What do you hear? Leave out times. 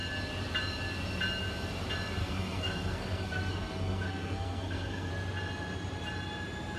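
Siemens Charger diesel locomotive at a station.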